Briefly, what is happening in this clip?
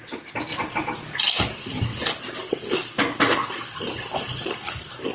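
Close-up chewing and mouth smacking of someone eating a banana: a steady run of small wet clicks, with a few louder sharp clicks scattered through.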